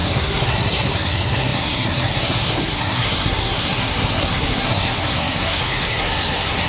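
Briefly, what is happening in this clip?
A 36-inch band sawmill running steadily as its blade saws through a wadang log, a steady low hum under an even hiss.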